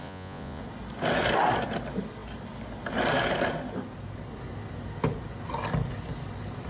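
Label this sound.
wooden gears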